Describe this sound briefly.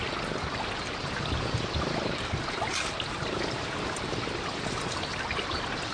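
A small stream running with a steady rush of water, broken by a few brief clicks.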